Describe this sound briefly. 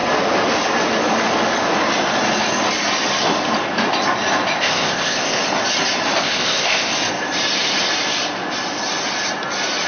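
Siemens Venture passenger train behind a Siemens SCV-42 Charger diesel locomotive running by on the yard tracks: a steady, loud running noise, with wheels clicking over switches and rail joints.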